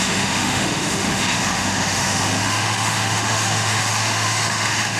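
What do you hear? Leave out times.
Steady diesel engine drone of a tractor hauling a sugar cane transporter.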